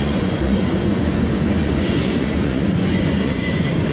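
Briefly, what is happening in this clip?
CSX freight train cars rolling past with a steady low rumble and clatter of wheels on rail.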